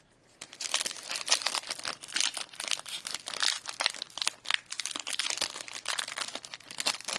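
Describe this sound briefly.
Foil trading-card pack wrapper being torn open and crinkled in the hands.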